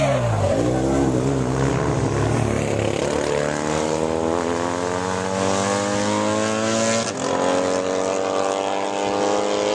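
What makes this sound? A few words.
racing sidecar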